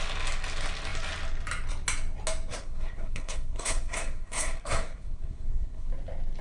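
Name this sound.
clicking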